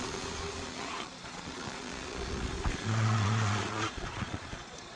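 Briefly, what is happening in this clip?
Round-column mill-drill running.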